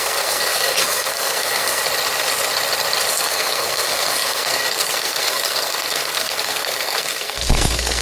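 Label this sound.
static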